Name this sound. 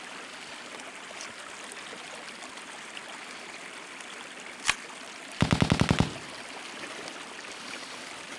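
gunfire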